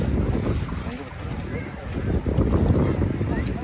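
Uneven wind noise on the microphone, with faint voices in the background.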